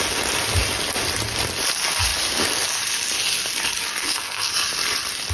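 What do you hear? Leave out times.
Scrambled eggs sizzling steadily in butter in a hot cast iron skillet, stirred and pushed around with a wooden spatula, with a few faint soft knocks of the spatula against the pan.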